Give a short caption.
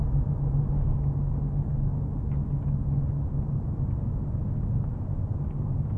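Steady low outdoor rumble with a low hum, like distant traffic, and a few faint clicks.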